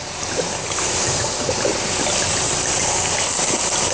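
Red wine poured from a bottle into a stainless steel stockpot of meat and vegetables: a steady splashing stream that grows louder as it goes.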